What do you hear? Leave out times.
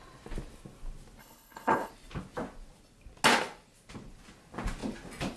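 Plates and dishes being handled and set down: a scatter of clinks and knocks.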